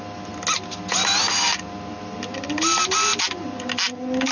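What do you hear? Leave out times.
Cordless drill-driver driving screws through a passive radiator's flange into a 3D-printed subwoofer enclosure, in about five short runs.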